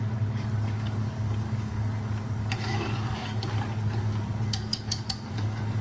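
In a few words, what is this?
gas burner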